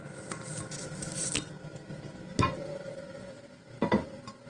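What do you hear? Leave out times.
Porcelain toilet tank lid being lifted off and set down: four sharp ceramic knocks and clinks.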